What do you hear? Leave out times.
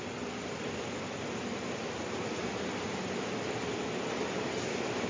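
State Railway of Thailand diesel locomotive running in slowly, its engine rumble steady and growing louder as it nears.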